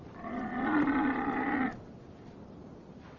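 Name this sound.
human voice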